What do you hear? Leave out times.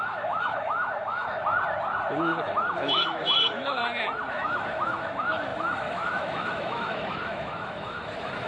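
Vehicle siren in a fast yelp.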